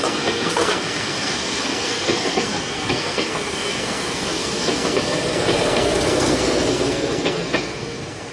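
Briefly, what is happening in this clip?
Nagano Electric Railway 8500 series electric train pulling away and passing close by.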